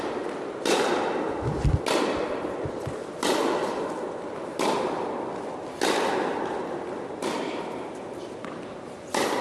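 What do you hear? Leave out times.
Tennis rally: a serve.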